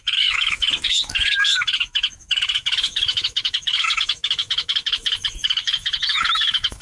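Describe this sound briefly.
Red-whiskered bulbul chicks calling in a dense, continuous stream of high chirps, with many short rising notes, typical of begging.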